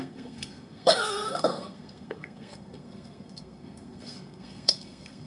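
A child clears their throat about a second in, a short rough voiced sound, as the heat of hot and spicy instant noodles catches in the throat. A sharp click comes just before the end.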